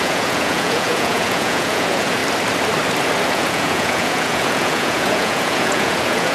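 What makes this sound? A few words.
river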